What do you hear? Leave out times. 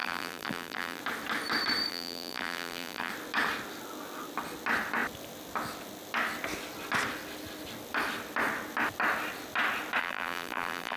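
Chalk tapping and scraping on a chalkboard during handwriting.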